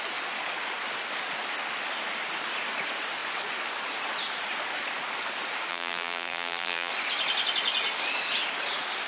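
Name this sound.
stream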